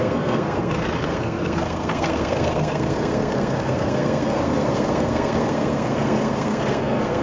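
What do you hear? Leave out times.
Detroit Diesel Series 60 EGR diesel engine of an MCI D4500 commuter coach running steadily, its pitch slowly rising and falling as engine speed changes.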